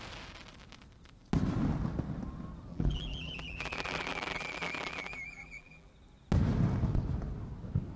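Aerial firework shells bursting: a sharp boom about one and a half seconds in, another a second and a half later, and a third about six and a half seconds in followed by two smaller reports, each trailing off in a long echoing rumble. Between the booms a falling, warbling whistle and a scatter of crackles.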